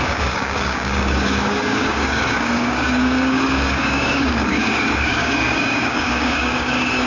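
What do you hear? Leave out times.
Race-prepared Singer Chamois (Hillman Imp) rear-mounted four-cylinder engine, heard from inside the cabin while racing at high revs.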